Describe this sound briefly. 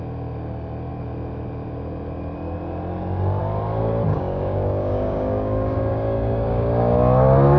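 Ducati Diavel V4's V4 engine and exhaust, heard from the rider's seat, running steadily at part throttle.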